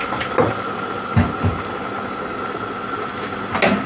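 Wooden spoon stirring chopped red peppers in a stainless steel stockpot, knocking against the pot a few times, over the steady hiss of the pot heating on a gas stove.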